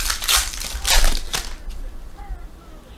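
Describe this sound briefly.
Foil trading-card pack wrapper crinkling and tearing as it is ripped open by hand.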